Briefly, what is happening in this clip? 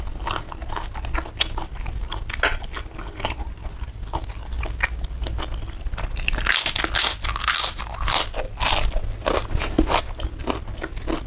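A person chewing and crunching crisp food, close to a clip-on microphone: a steady run of small crackles.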